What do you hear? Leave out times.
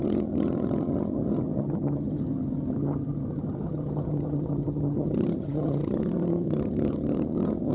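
Motor vehicle engine running and revving over a rough dirt trail, its pitch rising and falling, with rattling.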